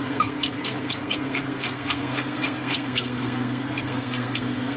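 Popcorn kernels popping in an aluminium pan: a quick run of sharp pops, about four a second, thinning to a few scattered pops near the end as the batch finishes. A steady low hum runs underneath.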